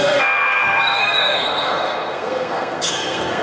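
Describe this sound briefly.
Basketball game noise in a school gymnasium: a ball bouncing on the hardwood, shoes and players' voices, all echoing in the hall.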